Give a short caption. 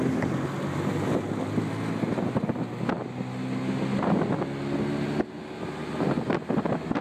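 Cocotaxi's small motor scooter engine running under way in traffic, with wind buffeting the microphone.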